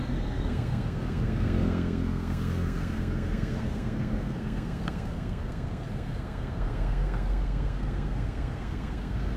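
Urban street traffic: motor vehicle engines running and passing over steady road noise, with a heavier low rumble from a passing vehicle about six and a half seconds in.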